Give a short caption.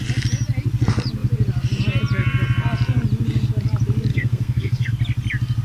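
A small engine idling with a steady, fast low throb. Over it come three short, high bleating calls from livestock.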